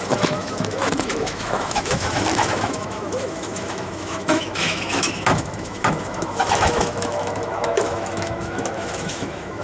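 Racing pigeons cooing in a small loft, with about half a dozen sharp taps through it, the loudest about five to eight seconds in.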